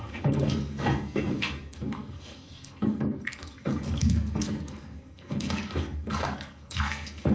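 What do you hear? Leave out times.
Shallow bathwater in a bathtub splashing and sloshing in irregular bursts as a beagle puppy is washed by hand and steps about in it.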